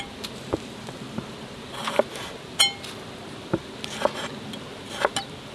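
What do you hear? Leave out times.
Large knife slicing pickled gherkins on a wooden cutting board.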